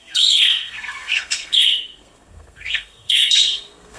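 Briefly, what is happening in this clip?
A budgerigar chattering and warbling: a fast, busy run of short chirps and squawky notes with a few brief pauses.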